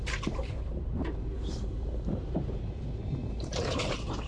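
Steady low rumble of a fishing boat's engine, with a few short bursts of water splashing and rushing against the hull, the longest near the end.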